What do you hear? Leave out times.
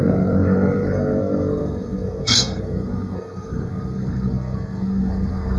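A steady low hum runs throughout.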